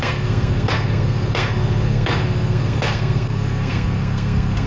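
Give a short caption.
Kubota loader's engine running steadily while the loader arms are worked on the hydraulics, its note shifting a few times under load.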